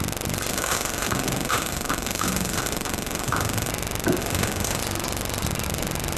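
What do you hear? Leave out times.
A steady buzzing background noise, with scattered short clicks and knocks of a metal spoon against a ceramic bowl as rice pudding is stirred and milk is poured in.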